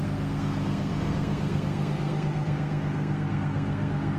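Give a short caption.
A 2007 Dodge Ram 2500's 5.9-litre Cummins inline-six turbo diesel idles steadily in deep cold, warming up after a cold start, with its exhaust leaving through 7-inch stacks.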